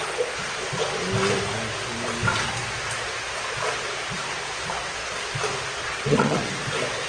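Water sloshing and trickling in a flooded cave passage, stirred by a caver crouched in it, with a few short splashes; the loudest comes about six seconds in.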